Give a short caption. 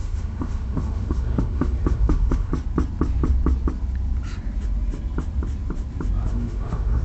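Graphite pencil shading on paper: quick, repeated back-and-forth strokes scratching across the sheet.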